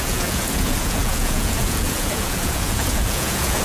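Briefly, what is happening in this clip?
Thunderstorm.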